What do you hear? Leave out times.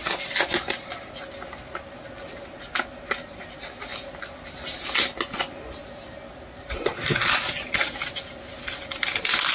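Paper and thin wrapping rustling and crinkling as hands unwrap and handle packaged paper items.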